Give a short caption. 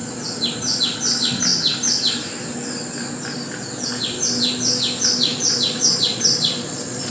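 Birdsong from a nature video played on a television.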